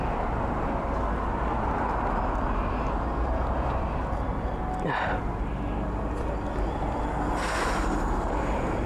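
Steady city street traffic around a parked motorcycle, with a brief sharp sweeping sound about five seconds in. Near the end comes a short rustling rasp as a leather motorcycle glove is pulled off.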